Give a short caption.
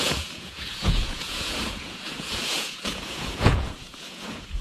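Nylon tent fabric and camping gear rustling and crinkling as an inflated sleeping pad and a sleeping bag are pushed into a small tent, with a few soft thumps.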